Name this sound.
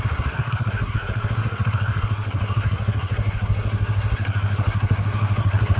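motorcycle engine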